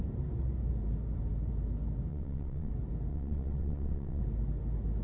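Steady rumble of road and engine noise inside a car's cabin while driving at highway speed.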